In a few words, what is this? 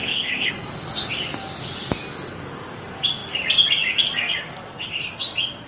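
bulbul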